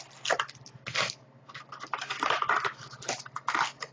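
Foil trading-card packs crinkling and rustling as they are pulled out of a cardboard hobby box and handled: a run of short, irregular crinkles.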